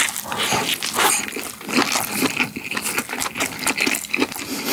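Close-miked biting and chewing of a tomato pasta hot dog with a sausage inside: a dense, irregular run of short crunching clicks.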